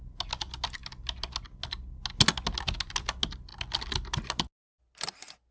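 Computer keyboard typing: quick, irregular keystrokes over a low hum. The typing stops about four and a half seconds in, then a brief flurry of a few more keystrokes follows.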